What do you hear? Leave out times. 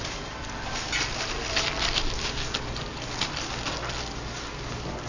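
Plastic-gloved hands rustling and tapping as they lay spinach and pickled radish onto rice on sheets of seaweed.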